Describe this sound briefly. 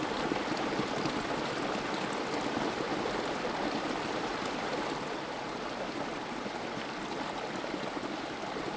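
Creek water trickling steadily over rocks, a small cascade running into a pool.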